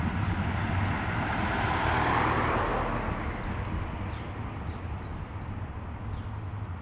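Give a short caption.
CAF Urbos 3 low-floor tram running past on street tracks.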